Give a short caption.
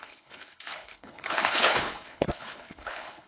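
Hands handling a clear plastic binder envelope and loose change: crinkling plastic rustles.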